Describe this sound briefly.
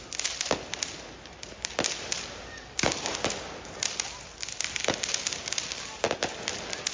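Diwali fireworks and firecrackers going off: a string of sharp bangs and pops at irregular intervals.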